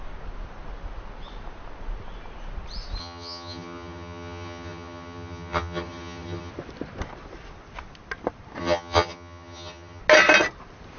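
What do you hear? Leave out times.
Small birds chirping over a steady forest hiss.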